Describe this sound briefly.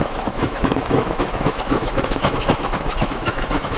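Chewing and crunching on chunks of ice coated in green powder, close to a clip-on microphone: a dense, irregular run of crisp cracks and crunches that goes on without a break.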